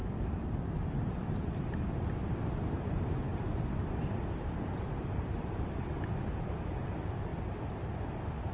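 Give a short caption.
Birds chirping in many short, quick calls over a loud, steady low rumble.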